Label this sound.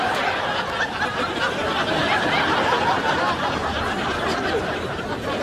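audience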